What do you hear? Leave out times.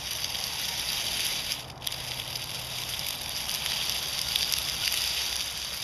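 Scale RC rock crawler driving over dry leaves and rocks: a steady crackling rustle of leaves crushed under its tyres, over a low drone from its drivetrain.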